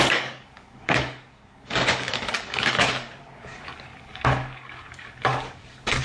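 A handful of sharp knocks and clacks as things are set down on a table: a set of keys, a paper takeout bag that rustles about two to three seconds in, and a drink cup.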